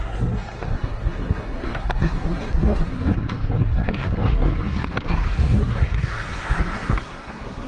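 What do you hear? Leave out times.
Ice hockey skate blades scraping and carving across the ice, with wind rumble on the body-worn camera's microphone. Sharp clacks of sticks on puck and ice come throughout.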